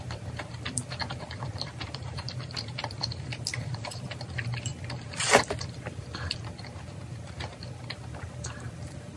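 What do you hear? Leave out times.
A person eating udon noodles and fried food close to the microphone.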